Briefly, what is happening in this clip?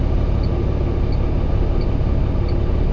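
Diesel truck engine idling steadily, heard from inside the cab.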